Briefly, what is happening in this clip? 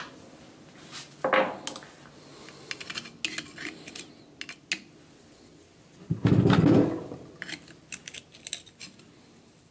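Small metal clicks and clinks of a screwdriver backing out the screws of a mini mill's bearing cover plate, with the screws and the metal plate set down on a workbench.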